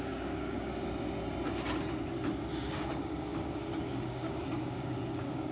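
Kobelco SK120-3 excavator's diesel engine running steadily under hydraulic load as its long-reach boom swings a full bucket of mud. A brief hiss comes about three seconds in.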